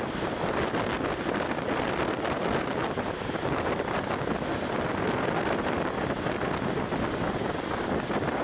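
Strong wind blowing hard across the microphone in a storm at sea, with the rush of rough, breaking waves beneath it, steady throughout.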